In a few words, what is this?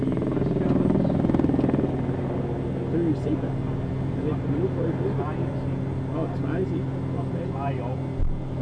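machine hum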